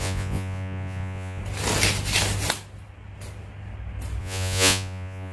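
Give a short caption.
Clear plastic wrapping rustling and crinkling as a handbag's shoulder strap is pulled out of it, in three bursts.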